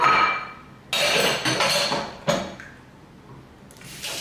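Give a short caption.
Clinks and clatter of kitchenware.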